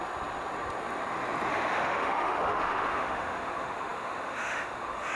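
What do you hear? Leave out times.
Two cars pass one after the other, each a swell of tyre and engine noise that rises and fades.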